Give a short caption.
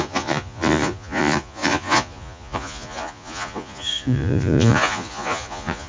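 Craft knife slitting packing tape on a cardboard box.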